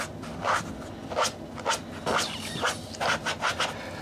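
Scrubbing strokes against the sole of a sneaker during cleaning, a scratchy rasp repeated about two times a second.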